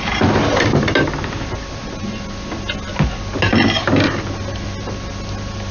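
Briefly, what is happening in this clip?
Ladle and spoons clinking against a metal pot and plates as porridge is served.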